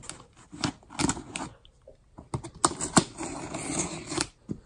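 The packing tape on a cardboard shipping box being slit open with a small handheld tool: a run of short, irregular scratches and ticks against the cardboard.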